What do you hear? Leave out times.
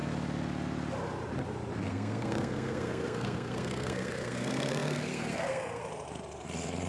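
Scania 144 truck's V8 diesel engine running and revving, its pitch climbing and dropping several times as it pulls away and changes gear.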